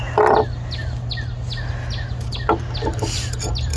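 Birds chirping repeatedly, short downward-sliding calls a couple of times a second, over a steady low hum. A short loud sound comes about half a second in, and a single sharp click a little past the middle.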